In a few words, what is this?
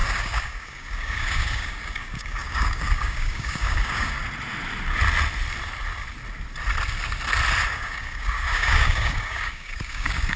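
skis on snow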